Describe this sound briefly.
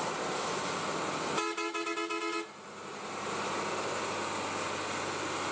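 A heavy Mitsubishi Fuso diesel dump truck's engine runs steadily under load on the climb.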